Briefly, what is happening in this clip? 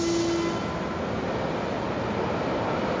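Berlin U-Bahn yellow small-profile train at the platform.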